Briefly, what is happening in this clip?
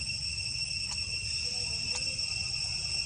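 Steady, unbroken high-pitched drone of insects, held on a few fixed pitches, over a low steady rumble.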